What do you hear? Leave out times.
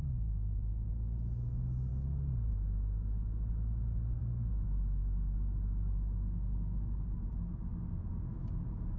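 Inside the cabin of a 2022 Volkswagen Golf GTI (MK8) with its stock exhaust, driving in normal mode: a steady low engine hum and road rumble.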